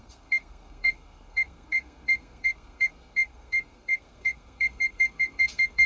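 ZOYI ZT102A multimeter's beeper sounding in non-contact voltage mode: short high beeps about three a second, speeding up to about five a second and getting a little louder near the end as the meter senses the voltage field of a live mains cable.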